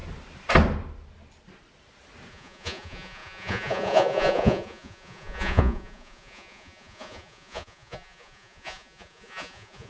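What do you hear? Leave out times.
Door and cupboard knocks.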